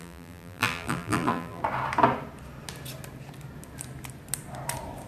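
Scissors cutting the thin plastic shrink-wrap seal around a small plastic toy jar's lid, with crackling and crinkling that is densest over the first couple of seconds. Then come a few light ticks and crinkles as the wrap is worked loose.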